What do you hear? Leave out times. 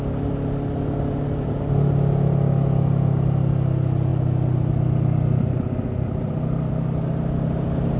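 Kawasaki Z650's parallel-twin engine through a Leo Vince EVO carbon exhaust, running at a steady cruise.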